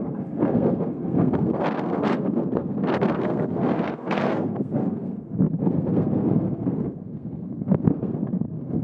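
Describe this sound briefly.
Wind buffeting the phone's microphone: a loud, rumbling rush that swells and eases in gusts.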